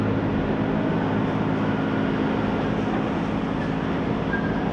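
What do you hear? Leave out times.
Road traffic.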